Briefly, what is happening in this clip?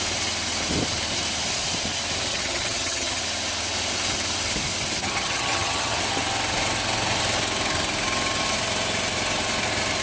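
Small petrol engine on a homemade bandsaw mill running steadily under load while the band blade cuts along a log, with a loud, steady hiss over the engine.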